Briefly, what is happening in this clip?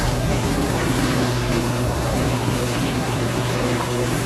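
Reef aquarium water running and trickling steadily, with a constant low hum underneath.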